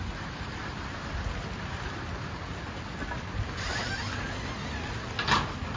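Rain falling steadily on clear corrugated plastic roof panels. There is one short sharp tap about five and a half seconds in.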